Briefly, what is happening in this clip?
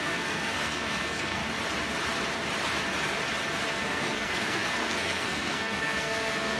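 Fully automatic horizontal hydraulic baler running, with a steady hum of several tones from its power unit.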